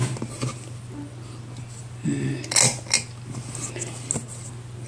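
A stainless steel kettle being handled, giving two sharp metal clicks about a third of a second apart a little under three seconds in, with a few fainter knocks before them. A steady low hum runs underneath.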